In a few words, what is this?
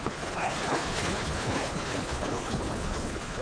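ocean waves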